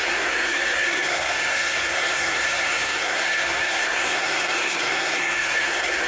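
A steady whir of a small electric motor, even and unchanging, with a faint steady hum under it.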